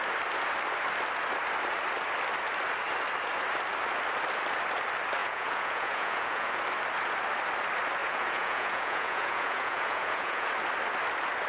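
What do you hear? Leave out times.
Audience applauding steadily and at length, a sustained ovation for a barbershop quartet.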